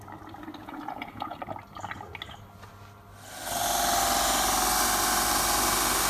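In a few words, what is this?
belt sander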